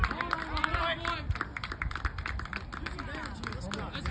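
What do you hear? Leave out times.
Crowd of spectators cheering and calling out over one another, with scattered clapping.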